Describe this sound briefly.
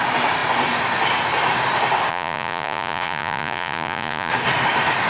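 Indian Railways express train running through a station at speed without stopping, with its electric locomotive sounding two long horn blasts.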